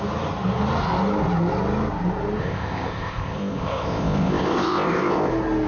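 A car doing donuts with its tyres squealing, the engine revving up and down at high revs. The revs climb to the loudest point about four and a half seconds in, then hold.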